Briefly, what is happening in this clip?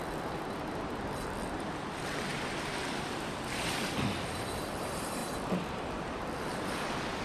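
River rapids running high and fast, rushing steadily, with wind buffeting the microphone.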